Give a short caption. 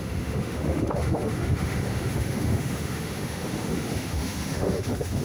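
Road travel noise from a moving vehicle in traffic, with wind buffeting the microphone: a steady rumble that swells and dips.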